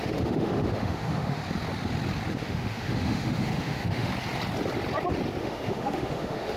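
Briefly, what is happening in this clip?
Steady wash of small waves breaking and lapping in shallow sea water, with wind.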